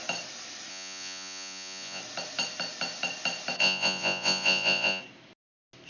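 Small hammer tapping a metal bar on a bench block, working a hammered texture into it. There are two ringing strikes at the start, a short pause, then a quick run of light metallic taps, about five a second, from about two seconds in. The sound cuts out briefly near the end.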